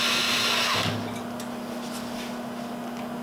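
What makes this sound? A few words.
cordless screwdriver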